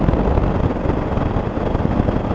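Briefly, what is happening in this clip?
KTM 250 Adventure's single-cylinder engine running at road speed as the bike slows, under a steady rush of wind on the action camera's microphone.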